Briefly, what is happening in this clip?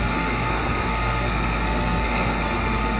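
A steady, unchanging hum with hiss, holding the same level throughout with no separate events.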